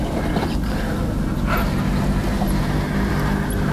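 RC rock crawler's sensored brushless electric motor and gear drive running at slow crawl speed, a steady low hum with a couple of faint clicks from the tires and chassis on rock.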